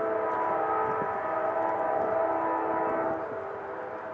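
Norfolk Southern locomotive's multi-chime air horn blowing one long blast, several notes sounding together as a chord for about three seconds before it trails off.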